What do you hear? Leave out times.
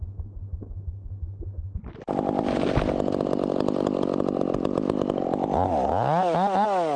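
Top-handle chainsaw idling.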